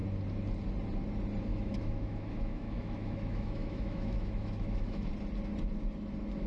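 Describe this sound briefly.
Car engine droning with tyre and road rumble, heard from inside the cabin while driving on a highway; the engine tone climbs slowly in pitch as the car gathers speed.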